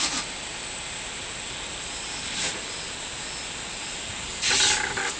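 Robust cicadas (minmin-zemi) singing in the trees, a steady high-pitched drone throughout. Two short, loud, harsh sounds break over it, one at the very start and one about four and a half seconds in.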